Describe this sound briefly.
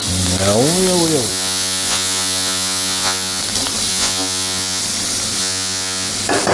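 Rock ptarmigan carcasses, onion and carrot sizzling in a hot frying pan as they brown, with steady frying hiss and many small clicks of metal tongs turning them against the pan.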